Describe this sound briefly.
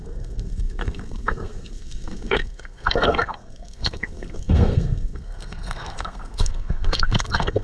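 Water gurgling and sloshing around the camera, broken by many irregular knocks and splashes.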